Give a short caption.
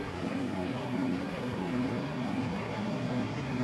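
Parked semi trucks' diesel engines idling.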